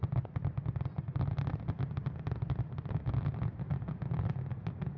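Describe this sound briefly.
Aerial fireworks going off.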